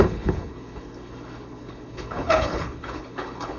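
Glass baking dish set down on a granite countertop: a few sharp knocks shortly after the start. Then, near the middle, a kitchen drawer is slid open and rummaged.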